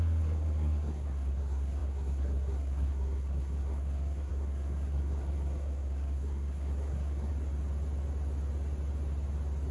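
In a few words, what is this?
car engine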